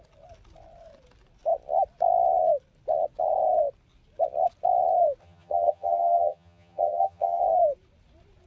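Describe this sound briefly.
Spotted dove (tekukur) cooing over and over: short low coos in runs of two or three.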